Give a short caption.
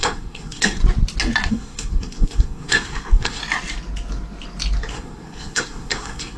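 A metal spoon clinking and scraping against a plate as food is scooped up and eaten: a string of light, sharp clicks at an irregular pace.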